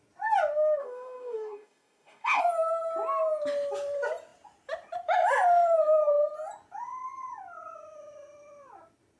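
Dogs howling: a small white Bichon-Maltese type dog howls along with a husky howling on a TV video. Four long howls, each falling in pitch at the end, the last one quieter.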